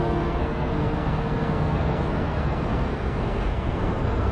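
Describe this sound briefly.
Steady rumble of road traffic.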